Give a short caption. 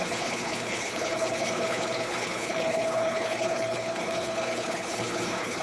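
Fishing boat's engine running steadily under way at an even pitch.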